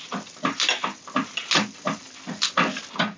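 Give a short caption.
Flexible-shaft rotary tool with a small wire wheel brushing a small metal knife part.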